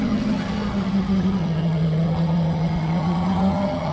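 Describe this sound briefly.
A 2006 Suzuki GSX-R750's inline-four engine at high revs on a racetrack, heard onboard with heavy wind rush.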